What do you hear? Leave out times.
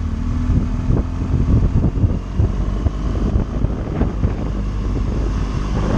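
Wind rushing over the microphone with the low hum of an adventure motorcycle's engine at riding speed.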